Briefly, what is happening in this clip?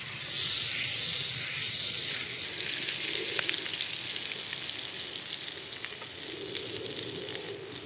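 Butter sizzling in a steel frying pan over a wood fire.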